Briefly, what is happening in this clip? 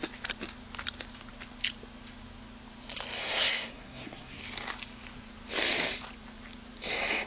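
Close-miked mouth sounds of eating noodles: small wet chewing clicks.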